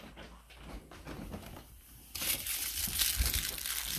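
A foil crinkle-ball cat toy crinkling in a hand, getting much louder about two seconds in.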